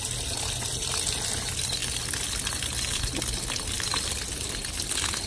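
Water pouring from a plastic bottle over a toy water gun, spilling and trickling onto grass in a steady stream.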